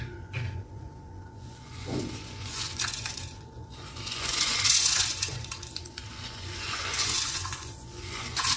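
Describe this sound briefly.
Dry whole spices poured from a wooden board into a dry clay pot: a few separate knocks of wood on the pot.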